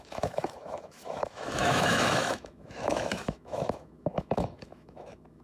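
Handling noise as a phone is moved and set down: a string of sharp knocks and clicks, with a longer rustle about one and a half seconds in.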